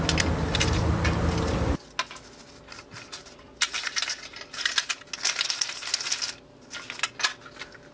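Dry crumbs of cornelian cherry tarhana being shaken and rubbed by hand through a metal sieve, giving a faint rustling scrape with small clicks in bouts. A low steady hum underneath cuts off suddenly about one and a half seconds in.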